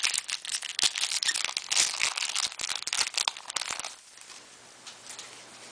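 A foil Yu-Gi-Oh! booster pack being torn open and crinkled by hand: a dense crackle of foil that stops about four seconds in. Faint handling of the cards follows.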